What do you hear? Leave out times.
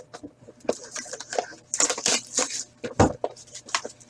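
Plastic shrink-wrap and cellophane being torn and crinkled off a hockey card box and the card packs inside, in irregular bursts.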